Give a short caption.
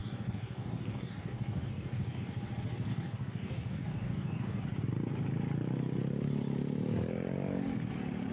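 Motorcycle and car traffic heard from a moving motorcycle: a steady mix of engine and road noise.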